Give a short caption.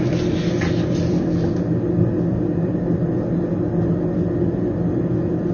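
Steady low hum of a running electrical appliance, even in level throughout.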